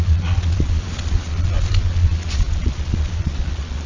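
A steady low rumbling roar, like the roaring of a jet engine and way too loud for where it is, with a few faint rustles and clicks over it.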